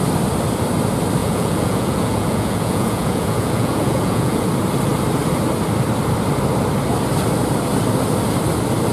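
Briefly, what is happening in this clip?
Heavy surf breaking, a steady rushing noise with no let-up.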